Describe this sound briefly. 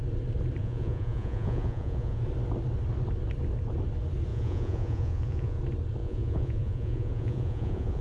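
Wind buffeting the microphone of a handlebar-mounted camera on a moving bicycle, heard as a loud, steady low rumble. Now and then cars going the other way pass by.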